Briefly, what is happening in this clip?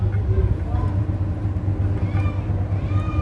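A cat meowing faintly in the background, a few short calls that rise and fall in pitch, over a steady low hum.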